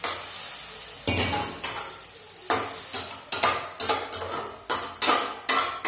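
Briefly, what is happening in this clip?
Grated carrots sizzling in a steel pan on a gas stove.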